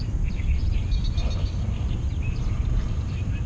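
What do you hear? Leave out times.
Birds chirping and calling on and off over a steady low rumble.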